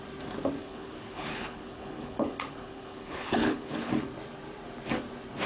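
Scattered light clicks, knocks and rubbing from handling a cordless drill as its chuck is fitted onto a small motor's shaft, with two brief scraping rubs near the middle.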